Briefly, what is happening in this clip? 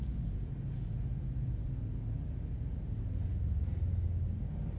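Steady low mechanical rumble with a droning hum.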